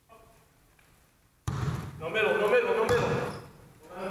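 Players calling out in a gym from about halfway through, with a basketball bouncing on the floor and a sharp bang a little after three seconds in.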